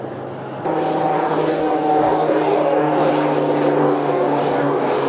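A steady engine drone sets in about a second in and holds a near-constant pitch, with a low hum under a hissing noise.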